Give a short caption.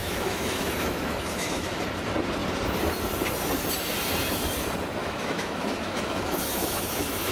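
Freight train of tank cars rolling past close by: steady rumble and clatter of steel wheels over the rail, with a thin, steady wheel squeal running through it.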